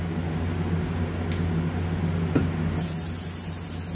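Airbrush hissing in one short burst of spray about three seconds in, over a steady low hum, with a couple of faint clicks before it.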